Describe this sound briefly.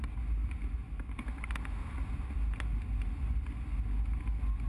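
Wind rushing over the microphone of a hang glider in flight, a steady heavy rumble with a hiss of airflow above it.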